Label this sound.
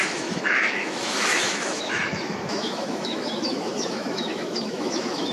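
duck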